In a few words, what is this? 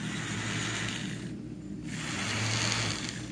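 bubble machine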